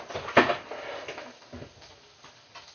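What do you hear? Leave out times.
Small clicks and knocks of things being handled at a kitchen counter.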